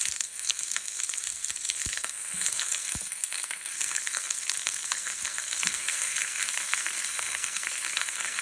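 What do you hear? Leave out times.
Chicken leg quarters hitting hot oil in a nonstick frying pan.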